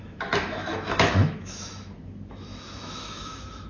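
A person's breath: a short noisy exhale about half a second in, lasting about a second, with a sharp click near its end.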